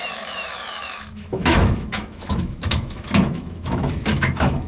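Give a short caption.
A power tool runs with a steady whine.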